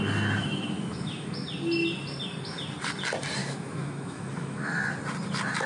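Kitchen knife cutting through green bell peppers onto a wooden chopping board, with a few sharp knocks of the blade on the board. About a second in, a bird calls a quick run of about six short, falling, high notes.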